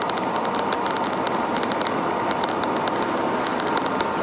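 Cab noise of a Western Star quad-axle tipper truck on the move: a steady engine and road drone with frequent short clicks or rattles, and a thin high whine that rises over the first couple of seconds and then holds.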